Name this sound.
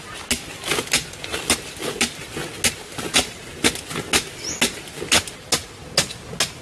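digging tool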